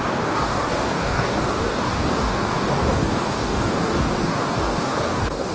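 Steady rushing of a large waterfall's falling water, with some wind buffeting the microphone.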